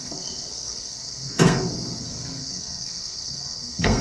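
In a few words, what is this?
crickets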